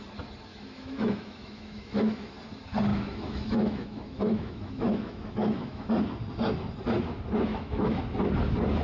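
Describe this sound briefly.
Steam locomotive pulling away and gathering speed.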